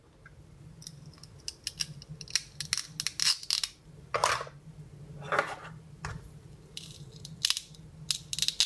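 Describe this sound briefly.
Plastic toy play food knocking and clattering in a plastic bowl as the pieces are handled, with scraping rips as hook-and-loop (velcro) halves are pulled apart. The clicks and knocks come in irregular clusters.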